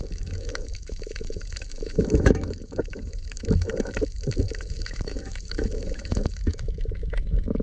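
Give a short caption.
Muffled water sloshing and gurgling picked up by a camera underwater, with irregular low thumps.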